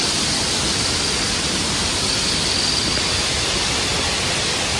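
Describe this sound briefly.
Steady rushing of a large waterfall: a constant, even wash of water noise that does not change.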